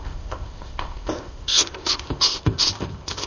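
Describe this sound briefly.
Ratchet socket wrench clicking in several quick runs as floor-panel bolts are snugged down part way.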